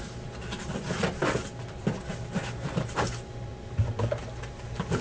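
Irregular light knocks and taps of shrink-wrapped trading-card hobby boxes being handled and set down on a counter, with a cardboard shipping case being reached into, over a steady low hum.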